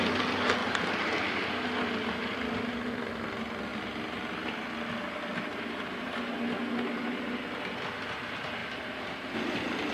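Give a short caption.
OO gauge model Class 35 Hymek diesel locomotive and freight wagons running on the layout's track: a steady electric motor hum that wavers a little in pitch, with wheel rattle and light clicks over the rail joints.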